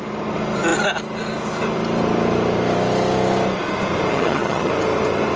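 Car engine heard from inside the cabin while driving, accelerating: its note climbs from about two seconds in, drops suddenly just before the four-second mark as the gearbox shifts up, then runs on steadily.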